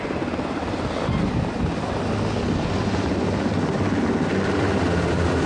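UH-60 Black Hawk helicopter, its rotor chop and turbine noise growing steadily louder as it hovers low.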